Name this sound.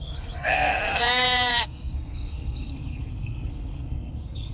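sheep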